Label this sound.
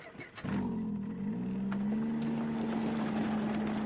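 snowmobile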